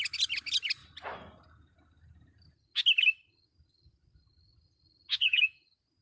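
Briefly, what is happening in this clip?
Sooty-headed bulbul (kutilang) calling.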